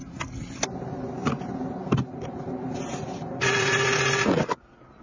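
Small collapsible portable washing machine running, its motor humming with scattered clicks. Near the end it gives a louder rushing whir for about a second as the spin basket whirls the clothes, then cuts off abruptly.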